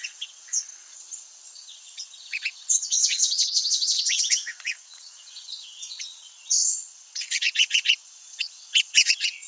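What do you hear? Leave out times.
Small songbirds chirping and calling, with rapid trills breaking in several times.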